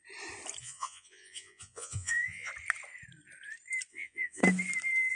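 Elderly woman whistling a wavering, high-pitched tune in short phrases from about two and a half seconds in, whistling to call up the wind. Small clicks and rustles come first, and a short thump sounds about four and a half seconds in.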